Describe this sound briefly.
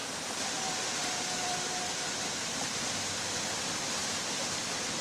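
River water rushing steadily down a small waterfall over rocks, close up.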